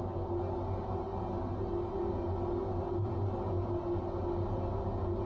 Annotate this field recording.
Schlossweg - the shady, relatively traffic free path to the castle - has a succession of drains, where running water can always be heard resonating beneath your feet, each with a slightly different sound or pitch. This recording - the microphones are dangling though the drain grills - brings them together as one walks up the hill. Occasionally someone ride a bike over the top.